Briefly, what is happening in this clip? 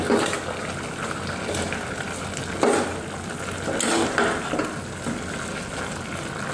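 Red curry sizzling in a metal pot while a metal ladle stirs pork rib cartilage and sliced banana peppers and chilies, stir-frying the peppers until they wilt.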